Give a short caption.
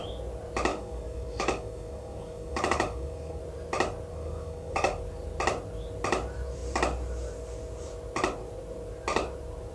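Clicks from a computer mouse and keyboard in use.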